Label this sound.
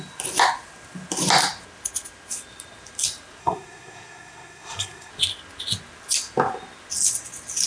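knife chopping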